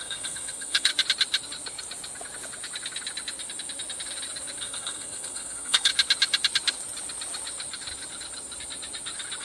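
Insects shrilling in a steady high tone, with a frog calling in short trains of rapid pulses, once about half a second in and again about five and a half seconds in.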